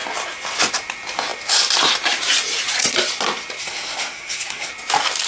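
Small cardboard box being handled and its flaps opened, with crinkly rustling and scraping of the cardboard in bursts, busiest a little before the middle and again near the end.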